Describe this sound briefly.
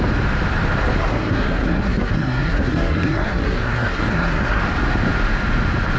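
Steady road and engine noise from a 4WD SUV driving on a dirt mountain road, with wind noise mixed in.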